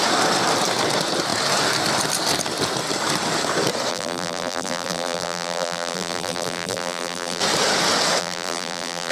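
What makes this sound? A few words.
model train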